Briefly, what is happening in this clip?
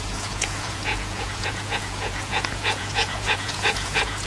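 Basset Fauve de Bretagne puppy licking and chewing a treat from a hand.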